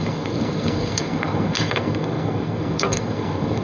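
Resistance soldering on a brass locomotive footboard, heating the joint to make it flow: a few sharp clicks, about a second in, near two seconds and a double click about three seconds in, over a low steady background.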